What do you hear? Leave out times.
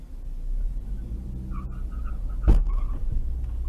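Low steady rumble of a car driving on the highway, heard from inside the cabin.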